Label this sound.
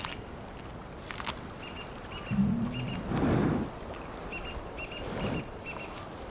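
forest ambience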